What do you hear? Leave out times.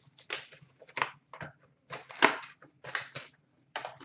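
A 2016-17 Upper Deck SP Authentic hockey card box being torn open by hand: its packaging crinkles, crumples and tears in quick, irregular bursts.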